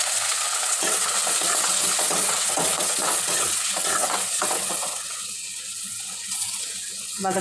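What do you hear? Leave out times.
Tempering seeds crackling in hot oil in an aluminium kadai, with scattered sharp pops.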